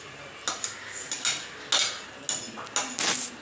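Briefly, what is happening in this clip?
Irregular series of sharp taps and clicks, about fifteen in all, each with a short ring.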